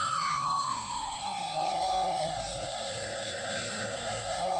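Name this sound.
siren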